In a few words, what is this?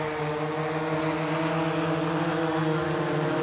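drone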